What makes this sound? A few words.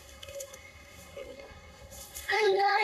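child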